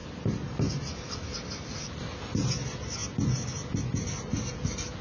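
Marker writing on a whiteboard: short taps and squeaky scratches as each stroke of the words goes down, sparser for a second or so after the start, then a quick run of taps toward the end.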